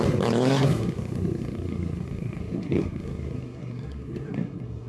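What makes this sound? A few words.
ATV engine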